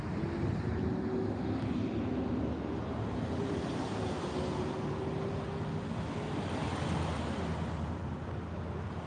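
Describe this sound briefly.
Steady road traffic noise from passing cars.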